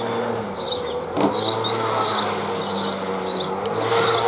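A small bird chirping, with short high chirps repeating about every half second, over a low steady hum. A faint click comes about one and a half seconds in.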